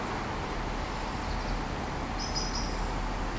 St Mary's Butts, Reading, UK - Blackbird alarm calls
Passing Bill's restaurant, I noticed the distinctive sounds of a Blackbird. I remembered that Phil Harding had mentioned the sound of this species is a bit like scissors and decided to record the sound so I could later compare it to the snip snip snip of my amazing pair of Ernest & Wright scissors. You can hear the rumble of Reading all around - truly there is nowhere in my town to get away from the bass of traffic - but you can also hear this bird, who has made its home in the trees near a restaurant and the church yard of St. Mary's Butts. The singing tones of the bus brakes, the snip snip snip of the Blackbird; these are all sounds of winter evenings in Reading. I really enjoyed standing in the cold blue light and listening to my town and this Blackbird making his evening calls within it. Recorded with EDIROL R09.